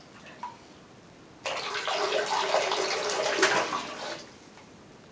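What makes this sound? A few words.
bathwater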